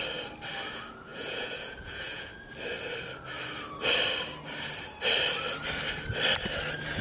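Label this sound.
breathing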